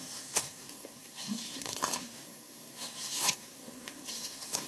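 Homemade hook knife (spoon-carving knife) slicing into wood: a handful of short, faint scraping cuts, the strongest about three and a half seconds in.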